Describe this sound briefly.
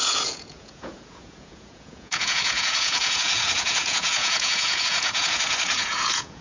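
Small white granules poured from a stick packet onto dry kibble in a ceramic bowl.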